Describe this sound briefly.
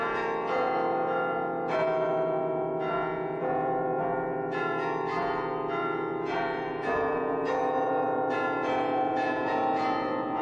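A bell tone fading away.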